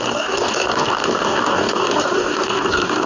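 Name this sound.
water dispenser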